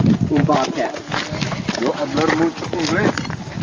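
Footsteps on rocky, brushy trail ground, with scattered sharp steps and scuffs, while voices talk quietly in the background.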